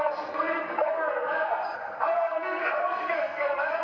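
Spectators' voices: several people talking over one another close by, with no clear words.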